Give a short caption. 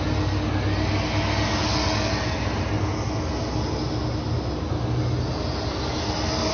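UTO U921 camera quadcopter's motors and propellers whirring in flight over a steady hum. The whine rises and falls in pitch several times as the quad manoeuvres.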